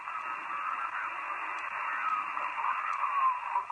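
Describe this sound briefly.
Shortwave radio receiver in lower sideband on the 80-metre amateur band, playing hiss and single-sideband signals through a narrow 2.4 kHz filter, their pitch shifting as the dial is tuned slowly down.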